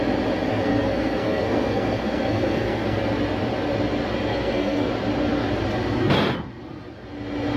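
CNC lathe standing at idle with its steady machine hum, a few even tones running through it. About six seconds in comes a short, loud rush of noise, and the hum drops away for about a second before it returns.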